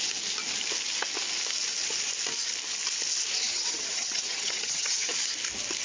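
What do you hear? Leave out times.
Pieces of rohu fish sizzling as they fry in oil in an iron kadai, with scattered scrapes and clicks of a metal spatula turning and lifting them out.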